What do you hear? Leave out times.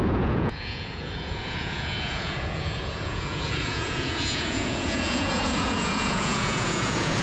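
Fighter jet engines passing low overhead. First F-35s on final approach with landing gear down, with a steady high whine that drops slightly as they pass.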